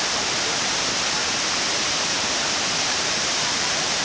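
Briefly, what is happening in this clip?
Iguazú Falls: an enormous volume of water plunging into the gorge, heard close up as a loud, steady, unbroken rushing noise.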